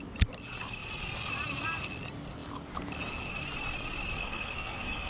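Spinning reel being cranked, its gears whirring steadily as line is wound in, with a brief pause about two seconds in. A sharp click sounds about half a second in.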